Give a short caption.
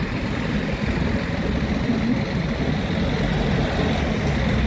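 Road traffic on the roads either side.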